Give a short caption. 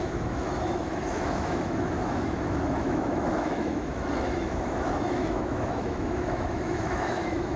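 Double-stack intermodal freight train rolling past close below: a steady, loud rumble of wheels and cars on the rails.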